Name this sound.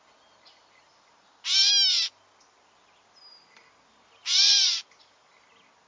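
gray catbird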